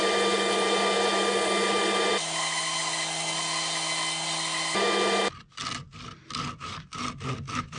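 Bandsaw running while resawing thin wood veneer, its steady hum and blade noise shifting abruptly in pitch a few times. About five and a half seconds in, it gives way to a utility knife cutting a sheet of veneer in quick strokes, about four a second.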